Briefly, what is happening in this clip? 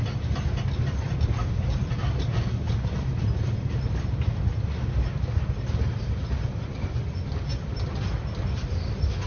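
Container wagons of a freight train rolling past: a steady low rumble of steel wheels on rail, broken by frequent clicks and clacks.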